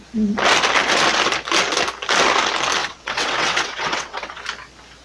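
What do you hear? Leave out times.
Clear plastic bag crinkling as it is handled, in two spells of rustling.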